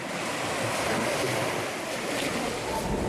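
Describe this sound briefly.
Waves breaking on a beach, with wind buffeting the microphone.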